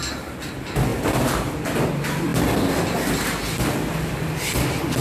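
Boxing gloves striking during sparring: a handful of irregular thuds and slaps, the loudest about two and a half seconds in.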